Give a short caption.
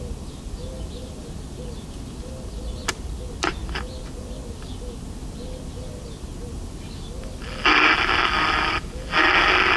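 Kensington 8-transistor AM pocket radio under test on bench power.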